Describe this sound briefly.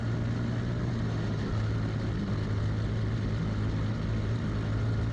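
Single-cylinder four-stroke Briggs & Stratton Animal kart engine running at a steady speed, heard from onboard the kart, its pitch holding level with no revving.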